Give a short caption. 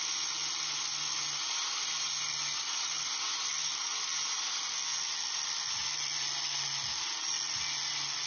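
Electric angle grinder with a sanding disc running steadily, resurfacing the worn valve-contact tips of a Nissan TD27 diesel's rocker arms.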